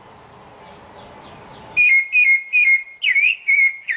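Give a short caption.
Rufous-bellied thrush (sabiá-laranjeira) singing.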